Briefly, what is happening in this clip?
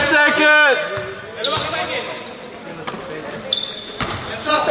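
Basketball bouncing on a hardwood gym floor in a series of short knocks, with players' voices and calls echoing in the hall.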